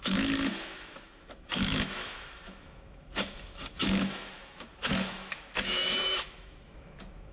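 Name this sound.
cordless ratchet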